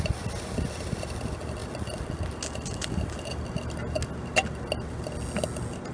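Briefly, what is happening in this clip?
Rewound microwave-oven transformer humming steadily under heavy load while its copper leads, pressed onto an aluminium can, give scattered sharp clicks and crackles at the contact points as the current heats the can.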